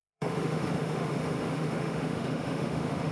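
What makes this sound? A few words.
engine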